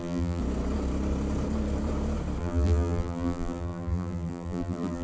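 Motorcycle engine running steadily, with a low even hum.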